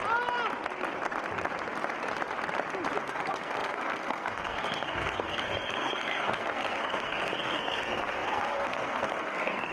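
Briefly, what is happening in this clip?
Audience applauding steadily, with scattered high-pitched cheers above the clapping.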